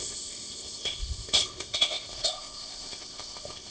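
A handful of sharp metal clinks from a pot lid and cookware, bunched about a second to two and a half seconds in, a couple ringing briefly, over a steady high drone of insects.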